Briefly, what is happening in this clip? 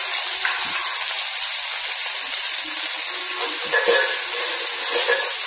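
Chopped onion and green chillies sizzling steadily in hot oil in a wok, freshly added to oil in which dried red chillies have browned.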